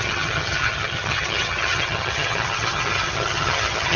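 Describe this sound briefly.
English Electric V12 diesel engine of a Class 37 locomotive working hard as the train accelerates from a standstill.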